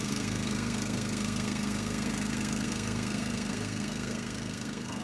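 Engine idling steadily with an even, rhythmic throb, gradually fading over the last two seconds.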